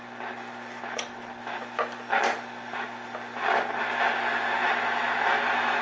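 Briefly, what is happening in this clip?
1959 Philco Predicta Pedestal tube TV warming up: a steady hum and a faint hiss from its speaker, with a few sharp crackles.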